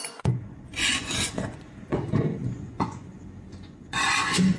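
Three rasping, scraping strokes, the last the loudest: a spoon scraping through cooked beef and lentils in a metal pot, then a stone batta (muller) rubbing over a sil grinding stone.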